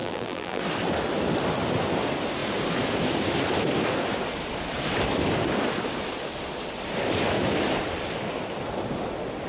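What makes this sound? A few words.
ocean surf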